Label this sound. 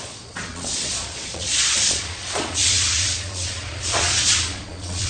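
broom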